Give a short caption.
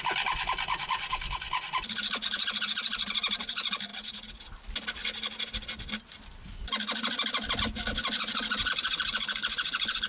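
Hand frame saw cutting down into a square wooden post: a steady rasp of back-and-forth saw strokes through the wood, broken by a few short pauses.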